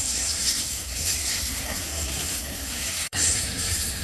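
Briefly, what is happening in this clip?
Freight train rolling past: a steady low rumble of wheels and cars, with faint high squeals from the wheels that slowly slide down in pitch.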